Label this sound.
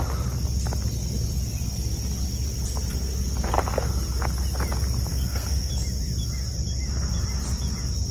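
insects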